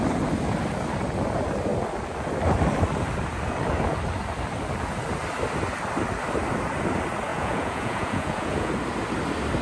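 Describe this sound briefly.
Ocean surf breaking and washing up the beach in a continuous roar, with a heavy rumble of wind on the microphone.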